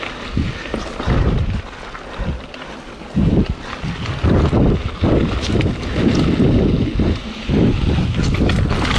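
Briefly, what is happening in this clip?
Mountain bike riding fast over a dirt trail: wind rushing over the microphone, with tyre noise and the bike rattling and knocking over bumps.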